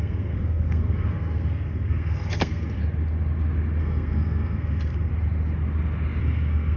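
A low steady rumble that eases off near the end, with a brief noise about two seconds in and a couple of faint clicks.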